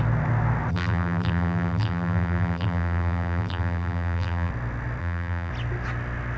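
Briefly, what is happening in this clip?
Birds giving short chirps, repeated irregularly, over a steady low hum.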